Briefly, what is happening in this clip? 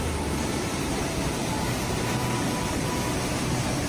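Mountain creek whitewater rushing steadily through a narrow rocky chute.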